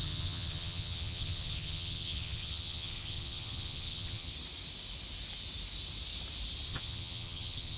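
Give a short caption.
Steady, high-pitched chorus of insects shrilling without a break, with an uneven low rumble underneath.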